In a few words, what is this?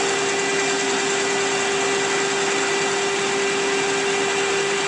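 lathe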